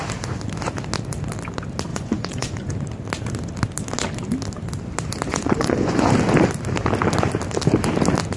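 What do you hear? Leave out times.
Aluminium foil crinkling and crumpling as it is handled and folded, a dense run of sharp crackles.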